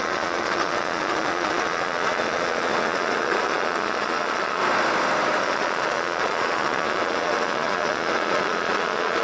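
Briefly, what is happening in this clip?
Caterpillar 426 backhoe loader's diesel engine running steadily under heavy load as it drives uphill carrying a 3,700-pound concrete block in its front bucket.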